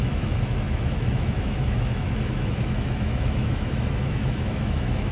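Steady flight-deck noise of an Airbus A320 on short final approach: a constant rush of airflow and engine noise over a low hum, unchanging throughout.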